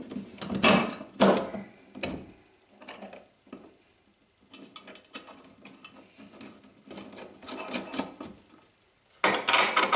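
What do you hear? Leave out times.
Steel nuts, bolts and a ring spanner clinking and scraping on a drill press's metal base as it is bolted down, in irregular handling knocks.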